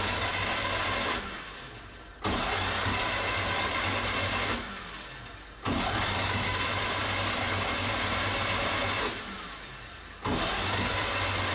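An MGB's starter motor cranking the four-cylinder B-series engine with the spark plugs out, so it spins freely without firing. It runs in four bursts of about two to three seconds each, and each burst begins with a short rising whine as the starter spins up. The engine is being turned over to prime the oil pump and build oil pressure after an oil change.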